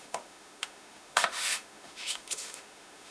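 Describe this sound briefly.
Kai Pure Komachi 2 chef's knife slicing raw potatoes on a wooden cutting board. Irregular sharp taps of the blade on the board, some drawn out into a short scrape as the blade passes through the potato, come with pauses between the cuts.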